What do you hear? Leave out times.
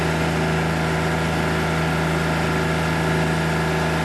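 Portable band sawmill running steadily under load: an even engine drone as the band blade cuts through an English walnut log.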